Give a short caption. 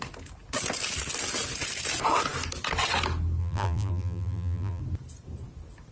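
Thin clear plastic bag crinkling and rustling as it is torn open and pulled off a skincare bottle. A few small clicks come first.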